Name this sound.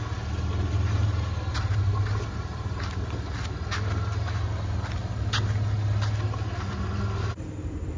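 pickup truck engine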